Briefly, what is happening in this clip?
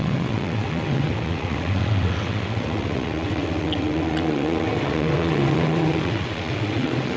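Eating rice porridge with a metal spoon.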